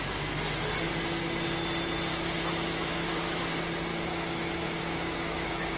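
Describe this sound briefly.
Spindle of a Haas VF-3 CNC vertical machining center running up to 10,000 RPM.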